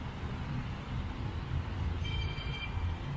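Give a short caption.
Steady rumble of road traffic, with vehicles passing continuously. Two brief high squeaks sound late on.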